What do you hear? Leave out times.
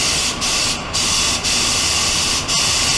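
Gravity-feed spray gun hissing with compressed air as it lays on a coat of black base paint. It sprays in long passes broken by about ten short pauses where the trigger is let go.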